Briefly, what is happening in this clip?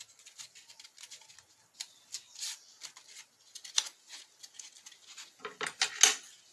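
Soft rustling and small clicks of hands handling and shaping an EVA-foam flower.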